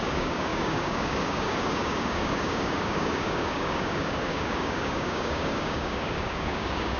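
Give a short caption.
Small mountain stream rushing over rocks and riffles, a steady wash of water noise.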